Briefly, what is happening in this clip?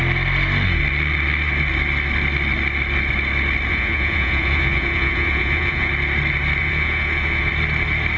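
Motorcycle engine accelerating through the gears: its pitch climbs and drops back at each of a few upshifts, over a steady rush of wind noise.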